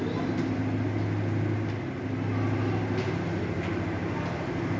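Steady low mechanical hum, like a large engine or machinery running, with a few faint footstep taps on a hard floor.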